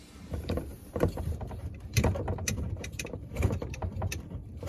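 Irregular knocks, clunks and rattles of things being handled and bumped inside a kitchen sink cabinet, starting about half a second in.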